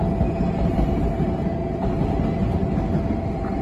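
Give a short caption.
Train running on the rails, heard from on board.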